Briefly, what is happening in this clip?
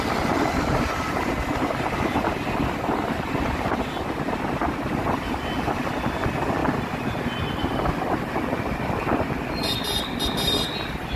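Wind rushing over the microphone and road noise from riding on a two-wheeler along a city road, with scooter traffic running alongside.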